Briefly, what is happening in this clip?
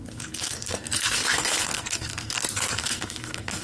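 Foil trading-card pack being torn open and its wrapper crinkled by hand, in repeated bouts of crackling.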